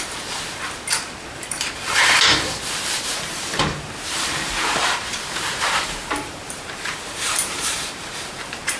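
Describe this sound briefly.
Appliance hand truck's webbing strap being pulled and worked through its metal ratchet buckle to cinch a washing machine to the dolly.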